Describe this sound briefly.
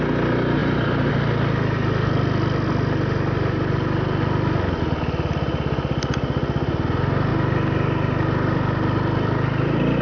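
Honda PCX160 scooter's single-cylinder engine running while riding.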